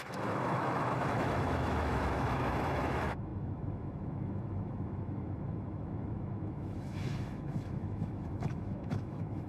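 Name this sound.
applause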